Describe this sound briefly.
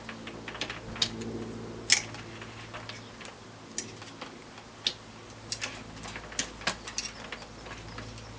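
Irregular metal clicks and knocks from the depth adjustment of an Alaskan chainsaw mill being set, over a low steady hum.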